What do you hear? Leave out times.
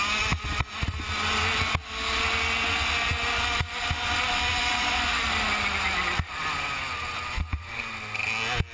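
Go-kart engine heard from on board, running hard, its pitch climbing along the straights and dropping sharply several times when the driver lifts for corners.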